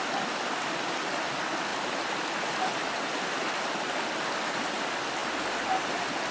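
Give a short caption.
Shallow mountain stream rushing over rocks, a steady, even rush of water.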